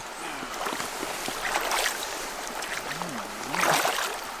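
Shallow river water running steadily over rocks, with splashing in the water about two seconds and again about four seconds in.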